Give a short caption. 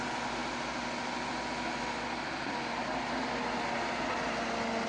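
Liebherr 918 wheeled excavator's diesel engine running steadily as it digs, its note shifting slightly with the work.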